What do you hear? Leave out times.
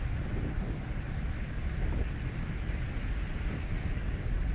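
Falcon Heavy's 27 Merlin engines rumbling on ascent, a steady low roar of rocket exhaust that slowly eases as the rocket climbs away.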